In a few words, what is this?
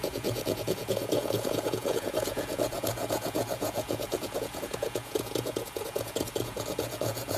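swab scrubbing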